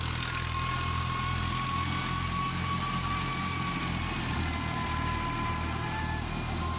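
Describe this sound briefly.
Tractor-driven wheat thresher running at work: the tractor engine pulses in a steady low chug, with a steady whine from the spinning thresher over it.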